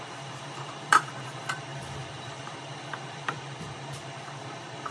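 Scattered light clicks and taps of a pastry brush and a metal Bundt pan knocking as the pan is greased, with one sharper knock about a second in. A steady low hum runs underneath.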